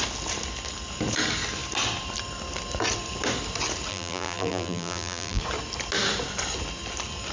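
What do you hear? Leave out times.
Spoons and forks clicking and scraping on plates, with chewing, as two people eat grilled pork sekuwa; the sharp clinks come at an irregular pace.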